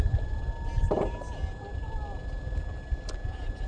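Distant voices of spectators and crews shouting and cheering, with one louder call about a second in, over a low, uneven rumble.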